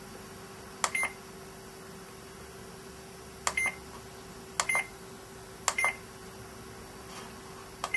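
Push buttons on a Datax3 mobile data terminal pressed five times at uneven intervals. Each press gives a click followed by a short, high beep.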